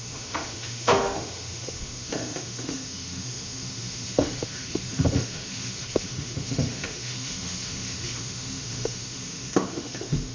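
A frying pan sizzling on the stove as a steady high hiss. Scattered clinks and knocks of dishes and utensils being handled on the kitchen counter sound over it.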